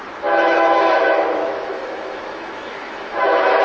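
Air horn of a GE C40-8 diesel locomotive leading a coal train, sounding a chord of several notes in two long blasts: the first about half a second in, the second starting near the end. The locomotive is whistling for the grade crossing.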